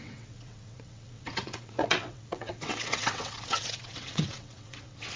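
Cardboard packaging being handled: scattered light rustles and taps starting about one and a half seconds in, over a faint low steady hum.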